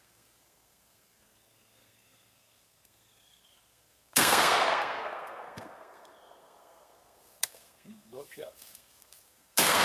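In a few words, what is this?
shotgun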